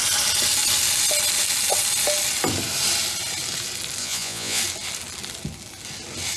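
Hot oil sizzling loudly as a thin ground-coconut and tamarind curry liquid is poured into sautéed shallots and garlic in a clay pot; the sizzle fades over the last few seconds. A few light clinks of the wooden spoon on the steel bowl come in the first half, followed by stirring.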